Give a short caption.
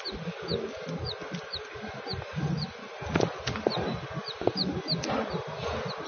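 Week-old bantam chicks peeping faintly.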